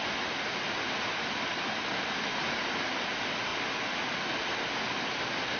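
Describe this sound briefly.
Waterfall spilling in several streams down a stepped stone dam into a pool: a steady, even rush of splashing water.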